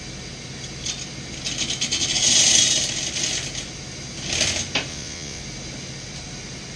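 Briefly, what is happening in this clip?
1996 bucket truck's engine running steadily with a low drone.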